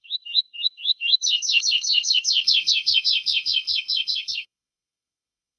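Male double-collared seedeater (coleiro) singing: a few rising slurred whistles, about three a second, then a fast run of about six quick falling notes a second that cuts off suddenly.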